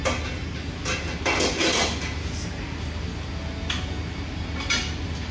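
Large stainless steel mixing bowl clanking and knocking as it is set onto the bowl cradle of a commercial stand mixer. The loudest knocks come in a quick cluster about one and a half seconds in, with a few lighter clicks later.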